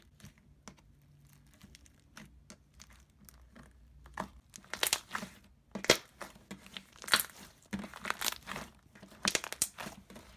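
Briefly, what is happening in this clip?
Hands squeezing and stretching a glossy white-glue slime packed with foam chunks and foam beads, giving irregular sharp crackles and clicks.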